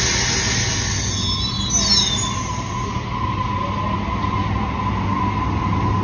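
Waratah Series 2 double-deck electric train pulling out of the station: a steady rumble of wheels on the track, with a steady whine from about a second in. A high hiss fades over the first few seconds, and there are brief high wheel squeals about two seconds in.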